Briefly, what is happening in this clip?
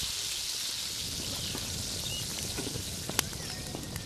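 Pan of goat meat and onions sizzling over a wood fire.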